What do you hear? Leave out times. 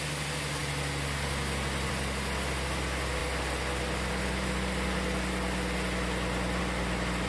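Large band sawmill running with a steady mechanical hum as its blade saws through a big trembesi log.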